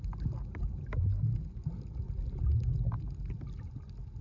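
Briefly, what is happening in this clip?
Underwater water movement heard through a submerged camera.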